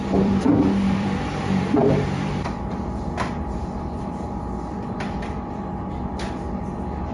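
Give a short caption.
Refrigerator shelves and crisper drawer being loaded with produce and containers.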